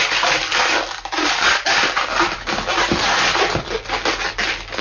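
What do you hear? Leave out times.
Inflated latex modelling balloons being bent and twisted by hand, the rubber rubbing against itself and the fingers in loud, uneven bursts.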